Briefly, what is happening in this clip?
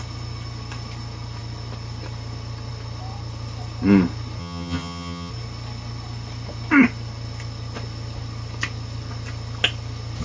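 A man eating a breaded chicken sandwich, quiet chewing over a steady low hum, broken by a few short 'mm' sounds and mouth noises.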